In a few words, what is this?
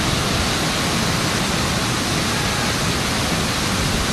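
floodwater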